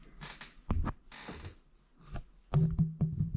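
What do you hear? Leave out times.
Close handling noise from a camera being moved about by hand: scattered knocks and taps with some rubbing.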